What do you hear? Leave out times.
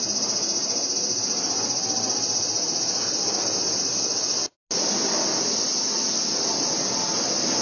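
A steady high-pitched insect chorus.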